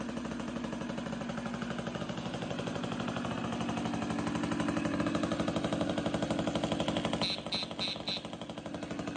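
Freshly rebuilt Morini M1 two-stroke moped engine with Polini parts and a stuffed full-circle crank, running on its first start with a rapid, steady firing beat. It is running super rich. The level builds, then about seven and a half seconds in there are four short high squeaks and the engine drops to a quieter, uneven beat.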